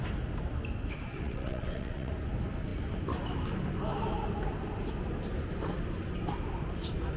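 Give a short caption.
Tennis balls struck by rackets during doubles rallies, sharp single hits with gaps between them, mixed with people's voices calling out on court.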